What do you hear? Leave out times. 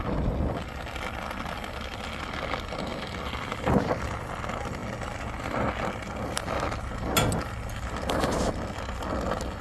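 Oxy-fuel brazing torch flame hissing steadily on a copper refrigerant line joint as it is heated for brazing, with a few sharp clicks.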